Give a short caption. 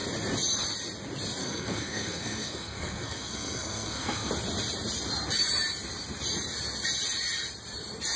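Tank cars of a freight train rolling past close by: a steady rumble of steel wheels on rail with a hiss on top and occasional clicks as the wheels cross rail joints.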